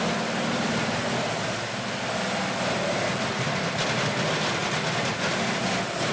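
Heavy diesel machinery running steadily: a wood grinder and a grapple log loader at work, giving a constant machine drone.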